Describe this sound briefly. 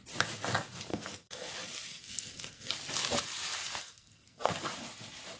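Cardboard shipping box being opened by hand: tearing, cardboard flaps scraping and rustling.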